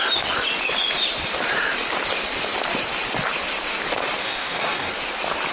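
Footsteps of people walking, irregular short steps, over a steady high-pitched insect sound.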